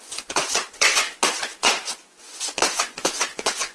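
A deck of tarot cards being shuffled by hand: a run of crisp, irregular papery snaps, several a second, with a short lull about two seconds in.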